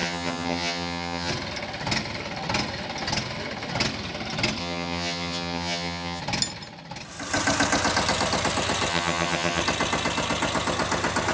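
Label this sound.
engine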